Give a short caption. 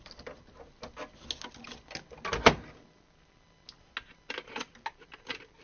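Small clicks and rattles of plastic cable connectors and a metal-cased CD-ROM drive being handled in an open desktop computer case.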